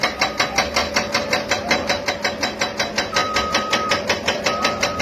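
Hydraulic breaker hammering at a steady rate of about seven blows a second over a steady machine hum. A reversing alarm beeps twice in the second half.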